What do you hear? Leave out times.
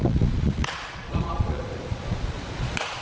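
Baseball bat striking pitched balls in batting practice.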